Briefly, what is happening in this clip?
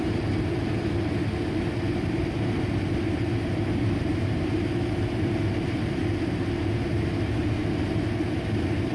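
Combine harvester running steadily while harvesting corn, heard from inside the cab as a constant drone of engine and machinery.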